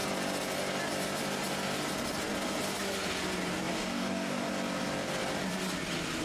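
Opel Manta rally car's engine heard from inside the car, running hard under load with road and tyre noise beneath it; the engine note shifts in pitch a few times and dips briefly near the end. The driver says the engine was no longer pulling well on this stage.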